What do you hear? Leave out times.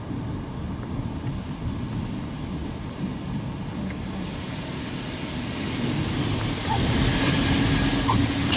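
Automatic tunnel car wash heard from inside the car: a steady rumble and hum from the wash machinery.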